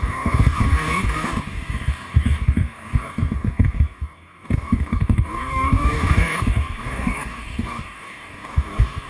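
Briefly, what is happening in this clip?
Dirt bike engine revving hard and easing off again and again, its pitch climbing and dropping with the throttle and gear changes, under heavy wind buffeting and knocks on the mounted microphone.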